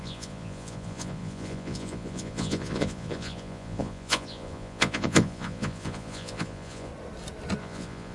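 Scattered light clicks and clinks of dashboard trim, screws and tools being handled during car radio removal, with a quick cluster of sharper clicks about halfway through.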